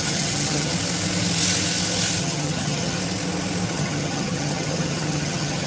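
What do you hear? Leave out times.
Masala and vegetables sizzling in a kadai over a steady low hum, with a few sharp clinks and scrapes of a metal spatula against the pan.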